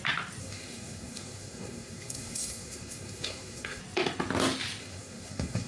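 Metal kitchen utensils clinking and knocking: a few scattered sharp clanks, loudest about four seconds in.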